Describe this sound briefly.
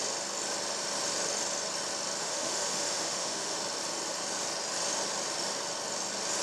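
Steady mechanical whirring and hiss with a faint steady hum underneath, broken by three brief clicks.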